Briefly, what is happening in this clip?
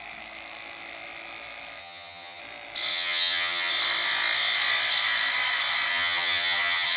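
Diamond cut-off wheel on a Foredom flex-shaft handpiece grinding a tungsten electrode to a point, a loud high hissing whine.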